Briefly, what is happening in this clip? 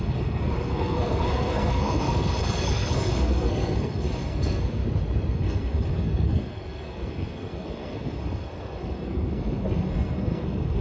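Freight cars of a CSX mixed freight train rolling past on a curve, a steady rumble of steel wheels on rail.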